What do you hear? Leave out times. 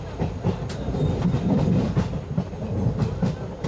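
Express passenger train running on the rails, heard from on board: a steady low rumble with the wheels clicking and clattering irregularly over rail joints.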